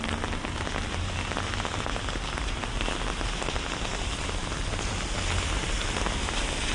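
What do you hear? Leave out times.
Steady rain falling, a dense patter of drops over an even hiss.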